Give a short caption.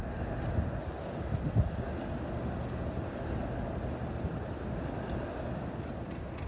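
Class 37 diesel locomotives' English Electric V12 engines running steadily at low power.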